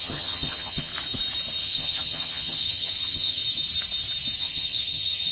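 Insect chorus in the forest undergrowth: a high, rapidly pulsing chirr that holds steady throughout, with a few faint footfalls on the dirt path in the first couple of seconds.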